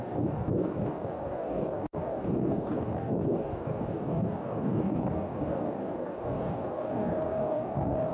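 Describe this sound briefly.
Wind buffeting a body-worn camera's microphone.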